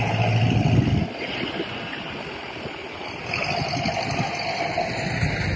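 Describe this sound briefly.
Road traffic on a snow-covered street: several vehicles pass one after another, each swelling and fading as its tyres go by on the snow.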